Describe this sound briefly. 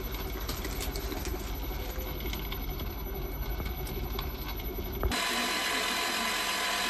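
Metal lathe running with the brass wheel blank and aluminium clamping disc spinning in the chuck while the rim is trued: a low rumble with scattered light clicks.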